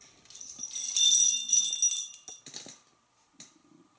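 Small metal bells and discs on a hanging parrot toy jingling and ringing for about two seconds as the bird jostles the toy, then a brief clatter near the end.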